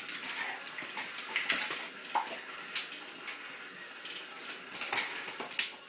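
A dog's claws clicking and scrabbling on ceramic floor tiles as it darts and pounces, in irregular bursts of taps that thin out in the last second or so.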